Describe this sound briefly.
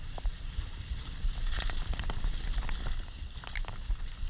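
Mountain bike ridden fast over a rough dirt trail: wind rumbling on the microphone, with constant rattles, clicks and knocks from the bike jolting over bumps and roots.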